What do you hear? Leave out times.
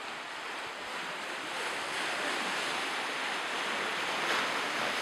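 Sea surf: waves washing in and breaking.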